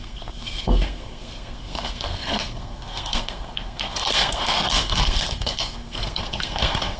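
Plastic wrap being peeled off a new iPad Air, crinkling and crackling, busier in the second half, with a single knock about half a second in.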